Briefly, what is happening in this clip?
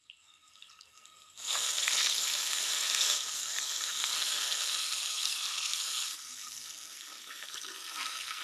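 Pieces of snakehead (shol) fish sizzling loudly as they fry in hot oil in an aluminium kadai.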